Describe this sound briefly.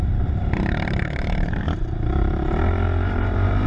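Racing ATV engine running hard and close, its pitch rising and falling several times as the throttle opens and closes, with sharp knocks and clatter from the rough dirt track.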